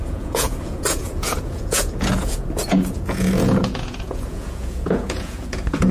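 Irregular knocks, clicks and scrapes of someone walking in garden clogs and stepping indoors, with a longer rustling scrape near the end.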